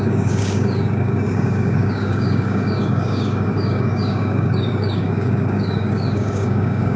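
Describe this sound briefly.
Samsung top-loading washing machine running on a test after its control module was replaced: a steady motor hum with the tub churning its load.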